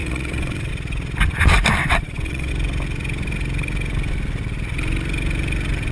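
TaoTao Coolster 125 ATV's single-cylinder engine running steadily while riding, heard from on the machine. A brief burst of loud knocks comes about one and a half seconds in.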